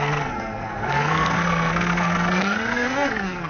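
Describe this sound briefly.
Small 23cc two-stroke petrol engine of a large-scale radio-controlled car, picked up by the camera riding on the car. The revs climb and drop again and again as it drives.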